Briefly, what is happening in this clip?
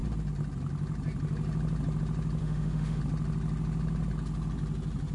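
Mitsubishi Colt T120 pickup's engine running steadily through an aftermarket exhaust.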